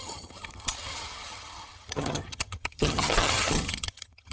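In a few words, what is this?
crash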